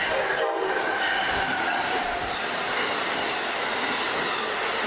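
Amtrak passenger train hauled by an ACS-64 electric locomotive passing at speed, its Amfleet coaches and wheels rushing by in a steady loud roar. A high whine sinks slightly in pitch over the first few seconds.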